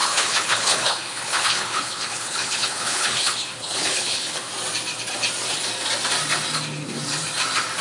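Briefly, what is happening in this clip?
Tyco HO-scale slot car on a 440x2 chassis running laps of a plastic track: a steady hissy running noise with fine rattling from the car's motor and its wheels and pickups on the rails, rising and falling as the car moves nearer and farther away.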